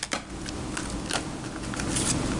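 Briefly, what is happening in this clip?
Light plastic clicks and taps from small doll accessories, beach sunglasses in a plastic case, being handled and unpacked.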